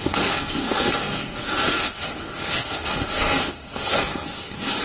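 Rustling and handling noises as an ice angler pulls fishing line in by hand through a hole in the ice, in uneven swells. Two sharp clicks come right at the start.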